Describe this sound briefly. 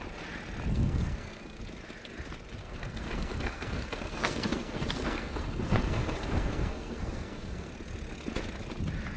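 Mountain bike rolling down a rocky dirt singletrack: Maxxis Dissector tyres crunching over dirt and loose rock, with sharp clicks and rattles from the bike over the bumps.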